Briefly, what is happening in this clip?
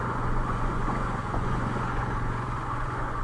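Motorcycle engine running at low speed, with a steady wash of noise from the tyres moving through a flooded track.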